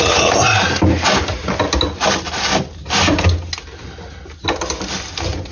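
Scattered knocks, scrapes and rubbing as an adjustable wrench is handled and fitted onto the supply-line nut at a sink shutoff valve in a tight space under a wooden vanity.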